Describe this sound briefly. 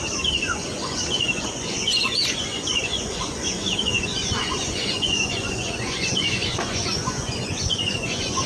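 Background birds chirping.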